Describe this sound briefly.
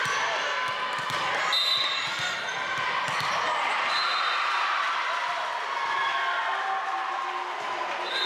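Volleyball being played on a hardwood gym court: ball hits and sneaker squeaks amid the shouts and chatter of players and spectators, echoing in the large hall.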